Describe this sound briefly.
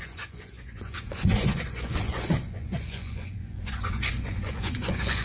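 Husky puppy barking.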